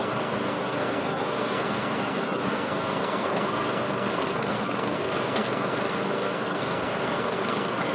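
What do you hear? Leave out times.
Riding mower's small engine running steadily at a constant speed while cutting down overgrown grass and weeds.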